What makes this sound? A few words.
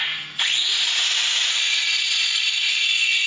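angle grinder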